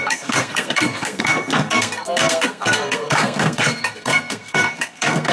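Improvised percussion: a plastic trash can and other objects beaten by hand in a steady, fast rhythm of about four hits a second, with voices over the beat.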